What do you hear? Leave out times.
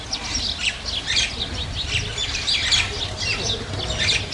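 Small birds chirping and twittering continuously, a dense run of short high calls overlapping one another.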